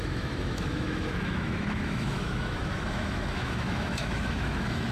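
Steady low rumble of vehicle engines, with two sharp clicks, about a second in and about four seconds in.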